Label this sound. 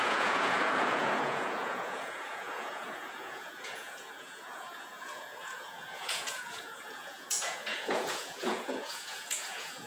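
hand tool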